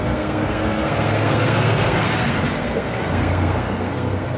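Heavy-duty tow truck's diesel engine running as it drives by, a steady low engine drone over street traffic noise.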